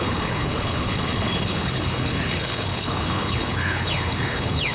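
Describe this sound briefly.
Steady road traffic noise from passing vehicles.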